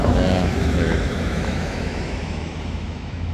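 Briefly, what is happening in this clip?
A car driving past on the street.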